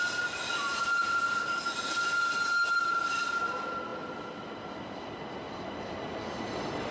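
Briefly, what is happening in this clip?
Two-car light rail train running past on a curved track, its wheels squealing in long high tones that come and go over the rumble of the cars.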